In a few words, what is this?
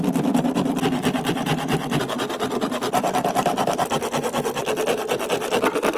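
power tool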